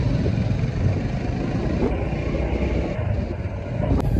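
Heavy wind rumble on the phone's microphone mixed with road and engine noise from a moving two-wheeler carrying three riders. There is a sharp click about four seconds in.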